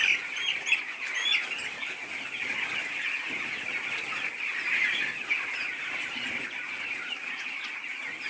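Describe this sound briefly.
A large flock of 20-day-old chicks in a poultry shed, hundreds of birds peeping and cheeping continuously in a dense overlapping chorus.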